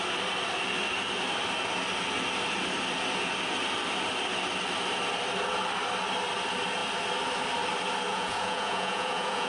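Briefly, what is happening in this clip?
Sandblasting gun in a blast cabinet running steadily: a loud, continuous hiss of compressed air and abrasive grit as it strips layers of paint off a cast-iron radiator.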